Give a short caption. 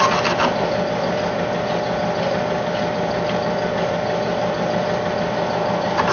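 South Bend 10-inch lathe running with a boring bar in the bore of a Ford 9N governor arm held in a four-jaw chuck, making a steady machine hum.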